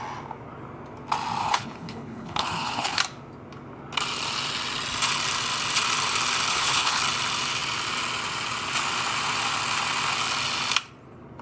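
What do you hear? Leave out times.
Handling of a Revue S8 Super 8 movie camera: scattered clicks and knocks from its body, grip and film compartment door.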